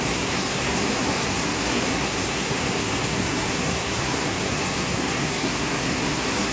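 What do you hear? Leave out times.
Muddy mountain river in flood rushing past, a steady unbroken rush of turbulent water.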